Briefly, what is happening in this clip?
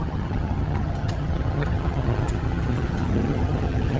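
Outdoor street ambience.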